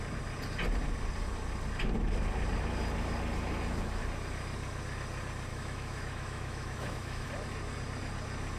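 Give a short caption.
Narrowboat's inboard diesel engine running steadily at low cruising speed, with a few brief low thumps now and then.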